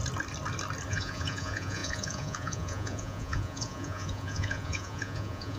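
Hot noodle water trickling and dripping from a pot through its strainer lid into a plastic bowl, faint.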